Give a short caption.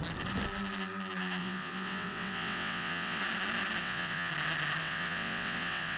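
SK450 quadcopter's brushless motors and propellers running at flight speed, heard close from the camera on the airframe: a loud steady buzzing drone with a hissing whir, its pitch wavering now and then.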